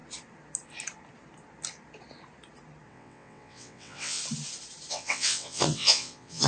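Water running from a kitchen tap in the background, starting about three and a half seconds in, with a few light knocks and clinks of kitchen things.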